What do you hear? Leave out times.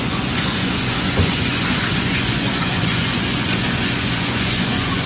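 Steady hiss of cooking oil sizzling in a frying pan.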